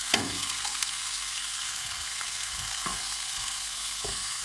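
Chopped bacon sizzling steadily in hot oil in a frying pan, while a wooden spatula stirs it and knocks against the pan, most sharply about a third of a second in.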